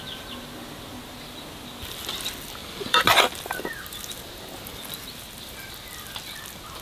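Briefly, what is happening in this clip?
A spoon stirring a moist shredded-chicken and vegetable filling in an enamel bowl.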